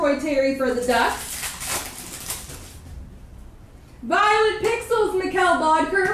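Voices talking, broken for about two seconds by a hissy rustling noise and then a short lull before the talk resumes.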